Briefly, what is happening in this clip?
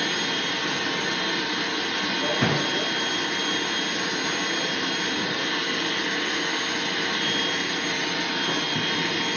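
Dog grooming dryer blowing steadily: a constant rush of air with a steady high whine from the motor.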